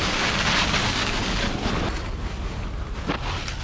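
Heavy, wind-driven rain pounding steadily on a camper truck's body, heard from inside the vehicle.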